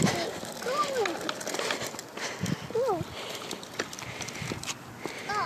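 A young child's short wordless vocal sounds, three brief rising-and-falling calls, over light clicking and rattling from a small bike with plastic training wheels rolling on concrete.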